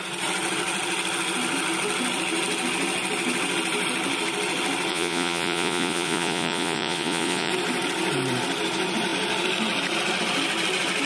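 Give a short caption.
Homemade syringe twin-cylinder model engine and its small DC motor running steadily, a continuous mechanical whir and rattle.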